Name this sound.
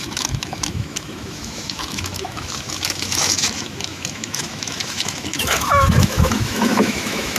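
plastic wrapper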